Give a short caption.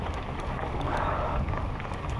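Mountain bike tyres rolling over a loose gravel trail, a steady crackle of small stones, with wind rumbling on the helmet-mounted microphone.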